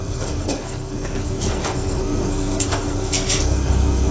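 Route bus's diesel engine idling with a steady low rumble and hum heard from inside the cabin, the rumble growing louder about three and a half seconds in. A few light clicks and rattles come from inside the bus.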